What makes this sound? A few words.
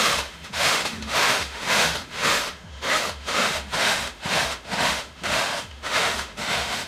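broom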